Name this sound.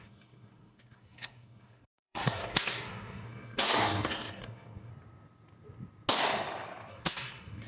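gunshots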